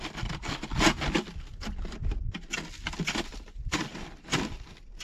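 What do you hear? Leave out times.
Irregular clattering, scraping and crackling.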